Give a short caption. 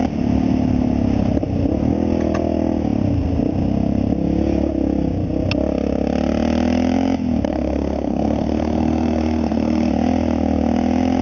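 Yamaha XT600's single-cylinder four-stroke engine running hard under load, its revs rising and falling as the throttle opens and closes and gears change, with a few knocks and rattles from the bike over the rough gravel track.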